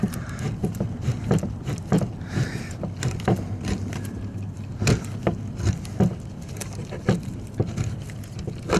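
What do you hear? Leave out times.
Manual hand-crank can opener cutting around the rim of a steel food can: a long run of small, uneven clicks as the crank is turned.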